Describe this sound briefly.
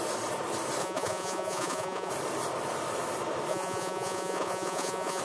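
Airbrush spraying paint.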